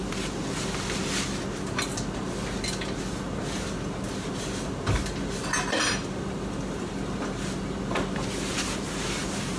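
Dishes and utensils being handled and set down while tidying a kitchen counter: scattered light clinks, with one louder clatter a little past halfway through.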